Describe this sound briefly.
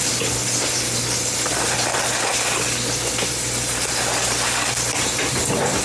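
Close-up chewing of a mouthful of leafy salad greens: soft crunching and wet mouth sounds, with a few sharp clicks. A low steady hum runs underneath.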